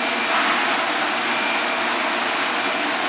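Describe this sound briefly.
Commercial stainless steam cabinet hissing steadily as steam is fed in to steam kamaboko, over a low machine hum.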